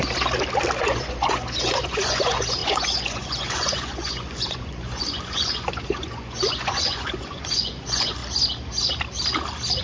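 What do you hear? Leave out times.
Puppy splashing in shallow lake water at the shoreline.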